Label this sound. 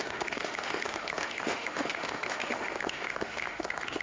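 audience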